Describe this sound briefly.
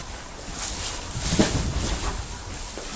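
Hay bedding rustling and crunching as pigs root through it close to the microphone, with a few short sharper knocks.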